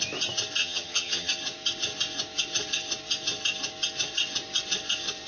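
Stuart Models Twin Victoria twin-cylinder model steam engine running slowly on compressed air on its first test run, giving a rapid, even beat of about five exhaust puffs and clicks a second, with a faint steady tone underneath.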